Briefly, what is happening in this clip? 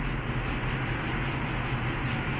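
A hand tool scraping against a wall in quick repeated strokes.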